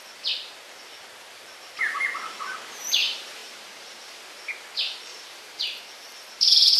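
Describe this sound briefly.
Outdoor ambience of birds and insects.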